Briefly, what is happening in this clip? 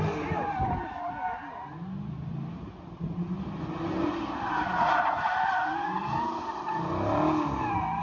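A steady engine drone over wind noise.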